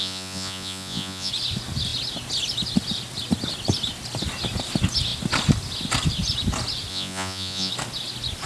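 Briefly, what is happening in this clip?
Hoofbeats of a grey horse cantering on a soft dirt arena.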